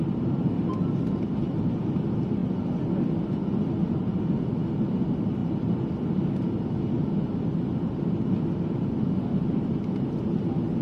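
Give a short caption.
Cabin noise inside an Airbus A330 airliner in flight: the steady, even rumble of engine and airflow noise, unchanging throughout.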